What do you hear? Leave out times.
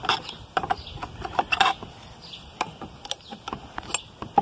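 Gloved hands clearing built-up sawdust out of an open chainsaw housing and handling the saw chain: scattered clicks, light rattles and scrapes.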